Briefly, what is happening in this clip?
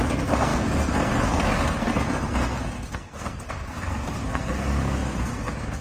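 Engine running after a hard start.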